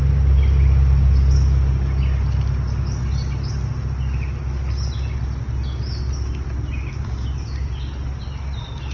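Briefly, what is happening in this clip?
Wind buffeting the phone's microphone as a loud, uneven low rumble, with small birds chirping in many short calls throughout.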